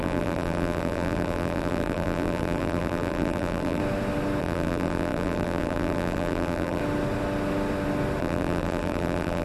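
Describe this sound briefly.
ARV Super 2 light aircraft's engine and propeller running steadily in flight, heard from inside the cockpit as a loud, even drone.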